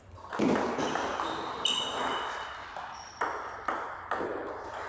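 Celluloid-type table tennis ball being struck and bouncing: a heavy thud about half a second in, then sharp clicks of the ball on bat and table, the loudest near two seconds ringing briefly. The last three clicks come closer together as the dead ball bounces to rest.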